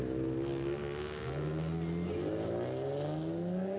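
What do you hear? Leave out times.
Lowered cars driving off one after another, their engines revving up and down as they pull away.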